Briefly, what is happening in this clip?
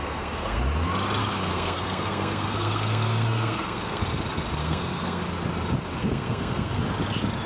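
Road traffic.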